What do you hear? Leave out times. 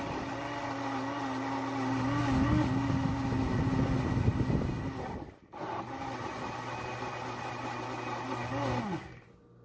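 Personal cup blender motor running, blending a cupful of fruit and ice cream into a smoothie.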